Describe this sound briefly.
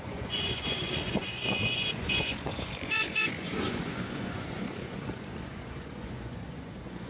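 Street traffic heard from within moving traffic.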